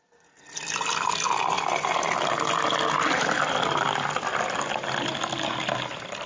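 Tea poured in a steady stream from a steel vessel into a glass tumbler, splashing and bubbling as the glass fills; the pour starts about half a second in.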